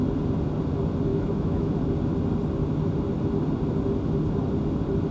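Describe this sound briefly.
Inside the cabin of a Boeing 737-500, its CFM56 turbofan engines idle on the ground. The sound is a steady drone with a constant hum in it that does not change.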